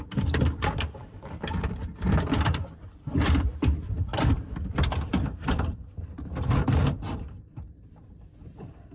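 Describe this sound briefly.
Handling noise from a phone pressed close against car panels.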